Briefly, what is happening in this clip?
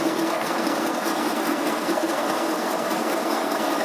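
Hand drill driving a large hole saw through a car's floor panel, the motor running steadily under load with a constant hum.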